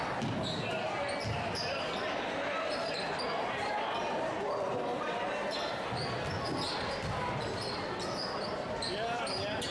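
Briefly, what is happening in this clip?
Crowd noise in a large gym during a basketball game: many voices talking and calling out, with a basketball being dribbled on the hardwood court.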